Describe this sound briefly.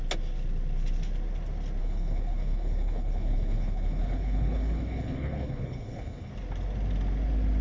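Heavy truck's engine and road noise heard from inside the cab while driving: a steady low drone whose pitch and level step up and down several times, with a couple of brief clicks late on.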